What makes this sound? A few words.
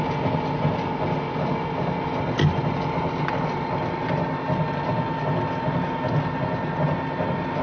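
lathe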